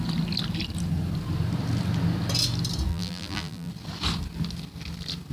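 A metal spoon stirring a wet wheat-flour batter in a steel bowl: soft squishing with scattered light scrapes and clinks of the spoon against the bowl, and one sharper click near the end. A steady low hum runs underneath.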